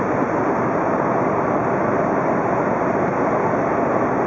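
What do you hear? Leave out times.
Steady, loud rushing noise aboard a car ferry as it berths, an even roar of ship machinery and moving air without any distinct engine tone or beat.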